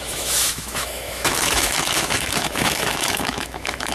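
Thin clear plastic bag crinkling as hands pick at it and pull it open. The crackling gets busier and louder about one and a half seconds in.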